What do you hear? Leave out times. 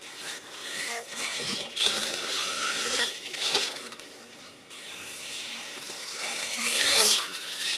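Radio-controlled monster trucks racing on dirt, their motors whining up and down in pitch as they speed up and slow down, with sharp knocks from the tyres and landings.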